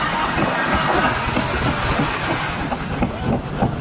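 Irregular light clicks and taps, several a second with a few sharper ones near the end, over a steady hiss: hand work on the planking of a wooden boat under construction.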